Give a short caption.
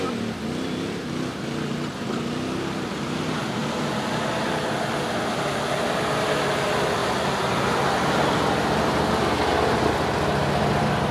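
GAZ-66 4x4 truck's engine revving up and down again and again as it drives over rough ground.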